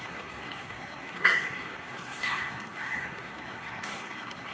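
Thick pea dal with vegetables simmering in a pan with a steady low sizzle and bubbling. A spoon clinks sharply against the pan about one and a half seconds in as ginger paste is added, with a couple of lighter knocks after.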